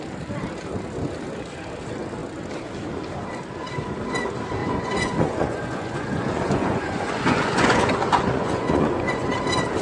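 Outdoor street noise: a steady rumble that swells about eight seconds in, with a faint steady high whine in the middle and again near the end.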